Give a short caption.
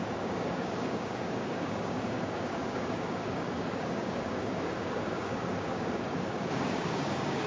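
Water rushing down a small cascade over moss-covered rocks, a steady loud rush.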